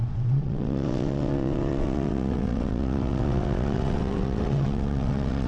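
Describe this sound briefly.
Dodge Challenger Scat Pack's 392 (6.4-litre) Hemi V8 exhaust, heard from inside the cabin. It first cruises with a steady low drone.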